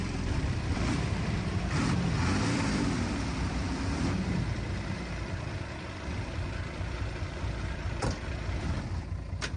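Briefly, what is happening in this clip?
Diesel engine of earthmoving machinery working soil.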